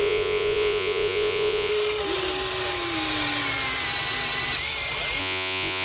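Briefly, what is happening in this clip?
Electric gear motors of a radio-controlled toy excavator whining as it lifts its boom, swings and digs sand. The whine shifts up and down in pitch as each movement starts, changes and stops.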